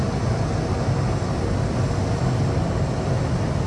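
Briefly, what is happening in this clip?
Steady engine and propeller drone of a small passenger plane in flight, heard from inside the cabin.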